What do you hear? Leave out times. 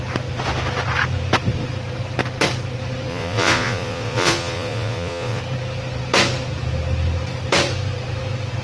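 A claw hammer tapping on a radiator's metal header-plate tabs, about seven light taps at uneven intervals.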